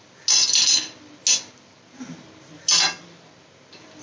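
A few short clicks and scrapes on a serving plate as toasted peanuts are set down on it and the plate is handled.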